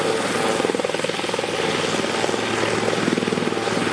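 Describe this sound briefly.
Sikorsky S-76A twin-engine helicopter running on the ground with its rotors turning, a loud steady sound that holds level throughout as it taxis.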